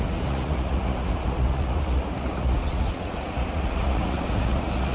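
Sea surf breaking on the shore, with wind buffeting the microphone: a steady rushing noise over a deep rumble.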